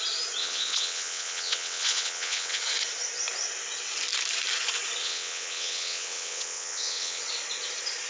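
A dry, crisp, sun-scorched leaf crackling softly a few times as fingers handle it, the loudest crackle about halfway through. Faint high chirping runs steadily underneath.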